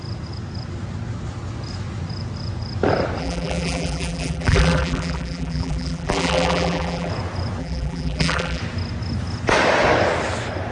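Fireworks going off: five booming bursts a second or two apart, the loudest about four and a half and nine and a half seconds in, each trailing off in a crackling tail that fades over a second or two.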